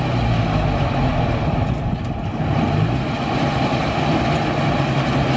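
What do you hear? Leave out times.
Yanmar AW70V crawler combine harvester running under load while harvesting rice, with its engine and threshing machinery going steadily.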